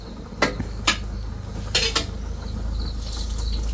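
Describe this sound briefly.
Utensils clinking against dishes.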